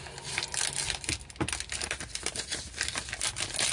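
A Topps Allen & Ginter baseball card pack being torn open by hand. The paper wrapper crinkles and tears in faint, irregular crackles.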